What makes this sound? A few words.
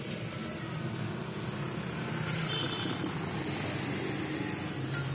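machine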